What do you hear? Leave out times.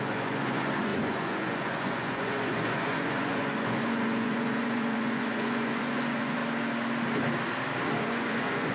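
Circle-saw firewood processor running with a steady mechanical drone.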